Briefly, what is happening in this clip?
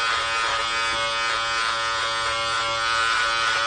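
Electric hair clippers buzzing steadily as they cut hair, the tone wavering slightly.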